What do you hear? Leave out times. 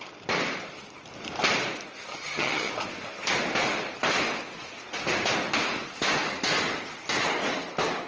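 Large hailstones pelting down in a dense, unbroken barrage of thuds and taps.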